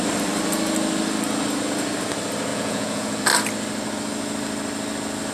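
Steady mechanical hum, with one short, sharp click a little under three and a half seconds in.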